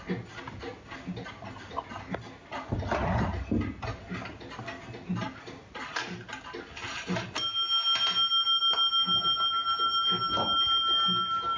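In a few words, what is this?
clock bell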